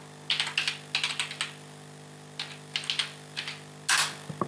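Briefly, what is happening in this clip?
Computer keyboard typing: short, quiet runs of keystrokes as a login password is entered.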